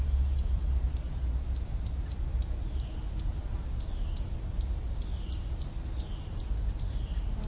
palmyra Cove July 5 2021 4
Recorded with a phone and edited with Adobe Audition.
Palmyra Cove Nature Preserve, Palmyra, NJ, USA
July 2021
birds, field-recording, nature, ambiance, forest, insects, summer